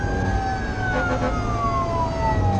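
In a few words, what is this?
siren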